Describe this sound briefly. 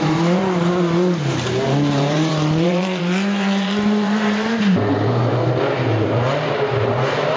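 Rally car engines at full throttle, the pitch climbing and dropping again and again as the cars are driven up and down through the gears past the roadside.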